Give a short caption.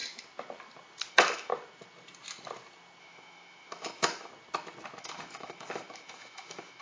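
Irregular small metallic clicks and clinks, with a few louder knocks, as a screwdriver works the terminal screws of a wall outlet and the outlet and its wires are handled.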